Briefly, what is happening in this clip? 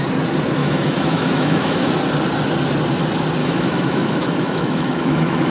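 Suzuki Celerio's cabin noise while driving.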